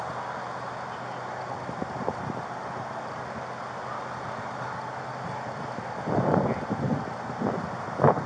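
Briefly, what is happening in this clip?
Steady street noise with wind on a body-worn camera's microphone, broken by short bursts of indistinct voices.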